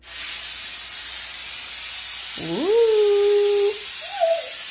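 Aerosol can of artificial-snow flocking spray hissing steadily as it sprays onto an artificial Christmas tree, starting almost at once. Over it, a loud, long rising vocal cry about halfway through, then a short second one.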